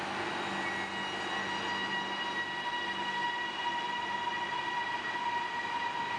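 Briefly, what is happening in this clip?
Siemens Desiro electric train pulling out of the platform and gathering speed.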